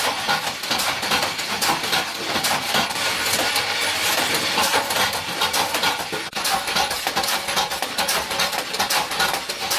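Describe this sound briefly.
Screw-shell forming machine running, with a steady dense clatter of small metal parts clinking and knocking together.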